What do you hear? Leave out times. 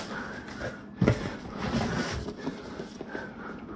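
Cardboard shipping box being opened and unpacked by hand: irregular scraping and rustling of the flaps, with a few soft knocks as a boxed item is lifted out.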